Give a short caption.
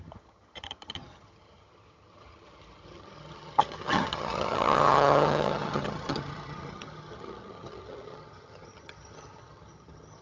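Scattered light clicks and rustles of enamelled copper winding wire being handled and worked into the slots of a three-phase motor stator.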